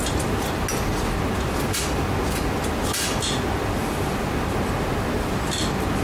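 A few light, unevenly spaced clicks and ticks of a bowstring serving jig being flipped around the string as serving thread is wound on, over a faint steady low hum.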